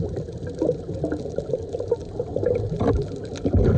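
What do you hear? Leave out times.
A scuba diver's breathing heard underwater through a regulator.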